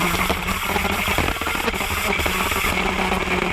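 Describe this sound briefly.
TM KZ10B 125 cc two-stroke shifter kart engine running hard on track.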